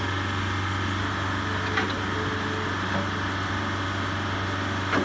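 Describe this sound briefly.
IHI 45J mini excavator's diesel engine running steadily while the boom and bucket are being worked, with a few sharp knocks.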